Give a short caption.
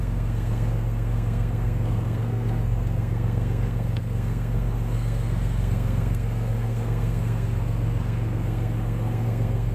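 A fishing boat's engine running steadily at constant speed, a low, even drone.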